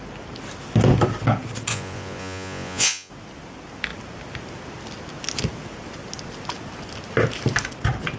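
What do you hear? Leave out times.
Hands working jute-cord ribbons.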